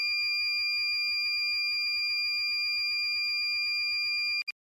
Sound effects > Objects / House appliances
Long high-pitched beep sound made with the buttons of an electric stove. Could be good for clinical death or some technology-related error.